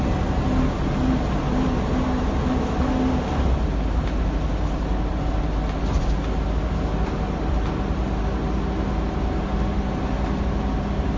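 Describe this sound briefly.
Scania N94UD double-decker bus underway, heard from the upper deck: its rear-mounted Scania DC9 five-cylinder diesel engine and road noise make a steady low rumble.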